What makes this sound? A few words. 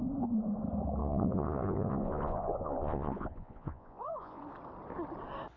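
surf water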